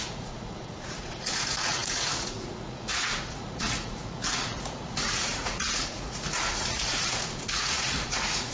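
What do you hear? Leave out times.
Goldfish crackers crunching and crumbling under a flip-flop sole as they are stepped on and ground into crumbs. A few scattered crackles come first.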